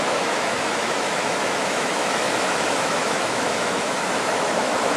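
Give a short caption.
Ocean surf breaking and washing up a sandy beach: a steady rushing hiss that swells and eases gently.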